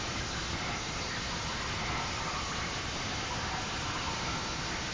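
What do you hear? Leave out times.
Lo-fi dark ambient cassette recording: a dense, steady rushing noise with faint held tones drifting above it.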